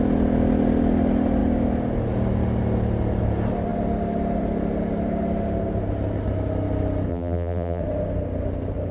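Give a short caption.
Honda CRF1100L Africa Twin's parallel-twin engine pulling hard under acceleration.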